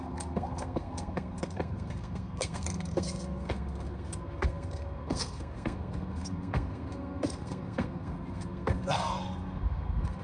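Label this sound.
jump rope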